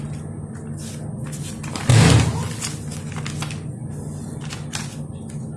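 Paper flaps of a hand-drawn card being opened by hand, with small paper ticks and rustles, and one loud thump about two seconds in.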